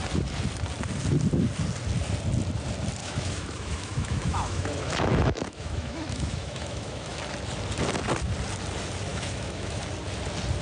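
Rain falling, with wind on the phone microphone making a dull noise that rises and falls unevenly.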